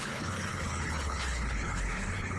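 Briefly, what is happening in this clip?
Pok choy and garlic sizzling steadily in a hot wok during stir-frying, over a steady low rumble.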